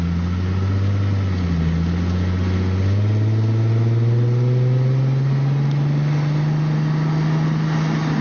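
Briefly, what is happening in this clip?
Exhaust note of a 2006 Lexus IS250's V6 through a Greddy SE cat-back exhaust, heard right at the tailpipe while driving.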